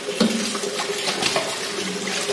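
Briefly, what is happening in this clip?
Kitchen tap running into a stainless steel sink over a steel bowl of raw pork cubes.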